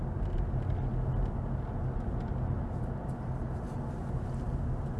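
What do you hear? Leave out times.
Steady low rumble of a car driving along a paved road, heard inside the cabin: engine and tyre noise.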